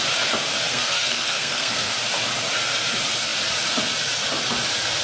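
Sliced onions sizzling in hot oil in an aluminium pressure-cooker pot, frying until they turn red, with a steady loud hiss and a few light scrapes of the spoon stirring them.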